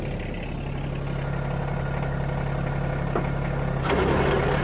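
Yanmar SA425 compact tractor's diesel engine idling steadily, a short click about three seconds in, then a second later the sound jumps suddenly louder and noisier and stays that way.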